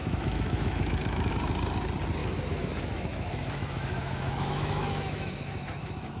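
Small engines of riding lawn mowers and a pit bike racing past close by, a fast rough pulsing whose pitch rises and falls as each machine goes by.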